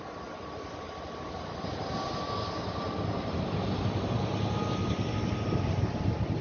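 Class 66 diesel locomotive 66789's two-stroke V12 engine working as it approaches and passes, hauling freight wagons. The sound grows louder from about two seconds in, with a deep rumble from the engine and the wagons and a steady whine above it.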